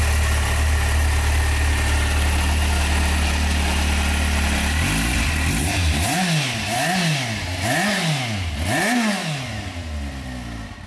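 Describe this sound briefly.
Kawasaki Z750's inline-four engine idling steadily.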